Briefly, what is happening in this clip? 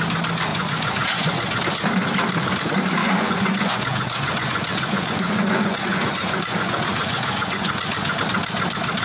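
Petter-type stationary diesel engine running steadily as it drives a construction material hoist, winching a steel bucket of bricks up the mast and down again.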